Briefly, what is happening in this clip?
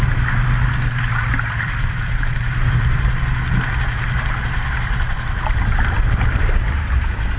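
A motorboat engine heard underwater.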